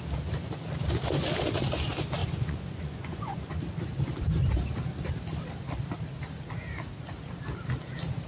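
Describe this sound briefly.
Young francolins dust-bathing in loose dry soil.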